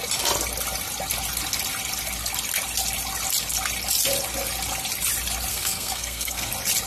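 Water running from a garden hose over a wooden cutting board and wet pavement, with a few short knocks and scrapes as the board is scrubbed and handled.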